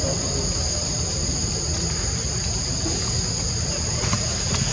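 Steady high-pitched drone of forest insects, two even tones held without a break, over a low rumble.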